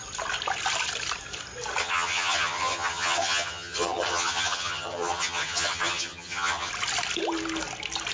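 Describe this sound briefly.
Water splashing and sloshing in a basin as a baby monkey is washed by hand, with water running into the basin from a tap.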